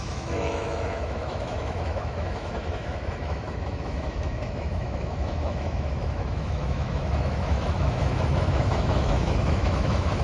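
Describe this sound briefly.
Diesel freight train rolling past at close range.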